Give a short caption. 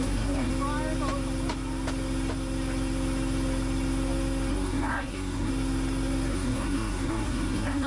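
A vehicle engine running steadily at one even pitch.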